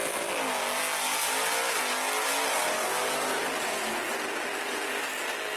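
A 1968 Camaro drag car and a second muscle car launching from the start line and running down a drag strip side by side at full throttle, engines loud, their pitch rising and dropping several times.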